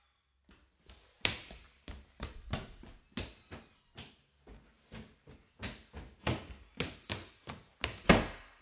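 A steady run of short, hard knocks, about three a second, with one louder knock near the end.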